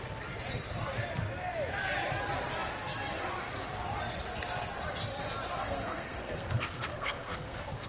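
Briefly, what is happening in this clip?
Live basketball play in a gym: the ball dribbling on a hardwood court with a few short sneaker squeaks, under the calls and chatter of players and spectators, all echoing in a large hall.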